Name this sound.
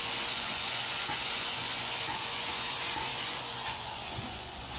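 power tool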